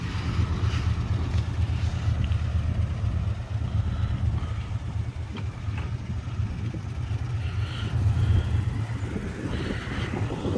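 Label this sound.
car engine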